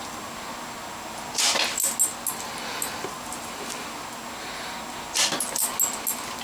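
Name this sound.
dog tags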